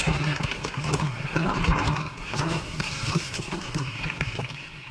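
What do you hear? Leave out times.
Mountain bike ridden along a dirt single-track trail: continuous tyre noise on dirt and gravel with frequent rattles and knocks from the bike over bumps.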